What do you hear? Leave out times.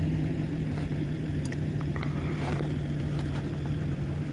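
Steady low hum of an idling car engine.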